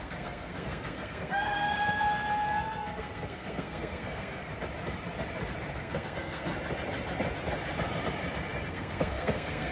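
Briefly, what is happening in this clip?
Steam train working past.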